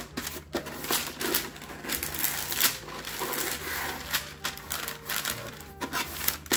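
Parchment paper crinkling and rustling in quick, irregular crackles as fingers press and crease it around the rim of a container underneath.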